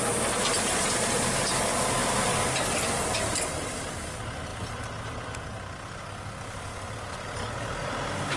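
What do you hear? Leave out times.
Kubota M6040 tractor four-cylinder diesel engine running steadily under load while pulling a disc plow.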